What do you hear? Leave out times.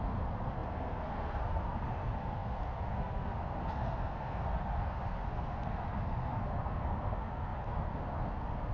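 A car being driven: steady low road and wind noise.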